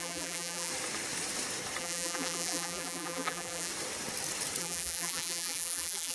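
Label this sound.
leaves rustling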